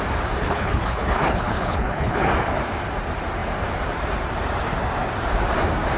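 Steady rushing roar and low rumble of a volcanic fissure eruption where lava is setting off steam-blast explosions, swelling and fading about once a second, mixed with wind on the microphone.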